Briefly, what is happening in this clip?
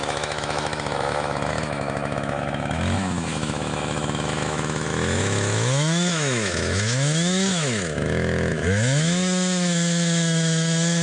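Husqvarna two-stroke chainsaw making a center cut in an oak log. It revs up and down a few times.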